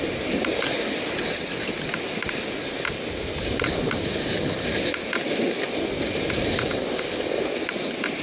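Skis sliding and scraping over chunky, cut-up snow: a steady rushing noise broken by sharp, irregular clicks.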